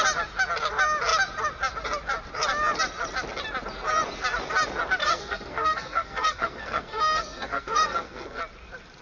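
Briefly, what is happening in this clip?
A large flock of geese honking, many calls overlapping.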